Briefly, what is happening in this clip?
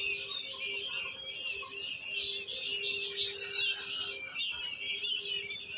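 A crowd of quail chicks peeping nonstop, many short, high chirps overlapping, over a faint steady hum.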